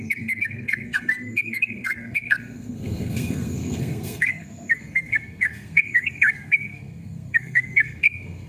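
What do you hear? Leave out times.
Yellow-vented bulbul singing long runs of rapid chattering notes.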